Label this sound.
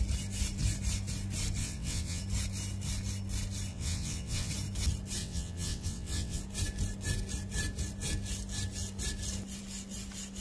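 wire brush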